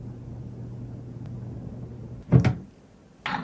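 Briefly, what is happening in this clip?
Small plastic parts of a scale RC truck accessory being handled and clicked into place, with rubbing and sharp clicks throughout.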